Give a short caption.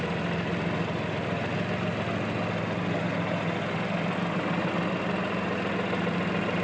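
John Deere 1040 tractor's three-cylinder diesel engine idling steadily.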